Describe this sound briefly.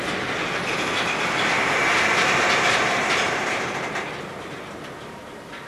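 Freight train of covered hopper cars rolling past close by: steel wheels clicking over the rail joints over a continuous rumble.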